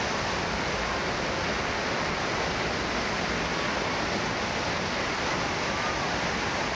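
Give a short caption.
FlowRider surf simulator's pumped sheet of water rushing up the ride surface: a loud, steady rush of water that never lets up.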